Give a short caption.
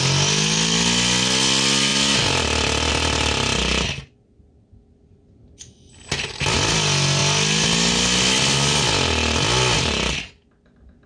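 Toyan FS-S100A four-stroke nitro engine being spun by its brushless electric starter in repeated start attempts.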